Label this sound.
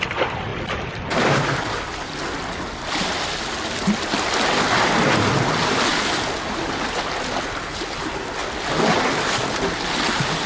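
ocean waves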